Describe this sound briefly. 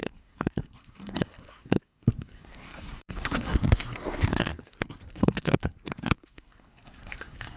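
Wet mud and shallow water squelching and sloshing as hands dig into a mud crab burrow and the man moves through mangrove mud, with many sharp clicks and knocks.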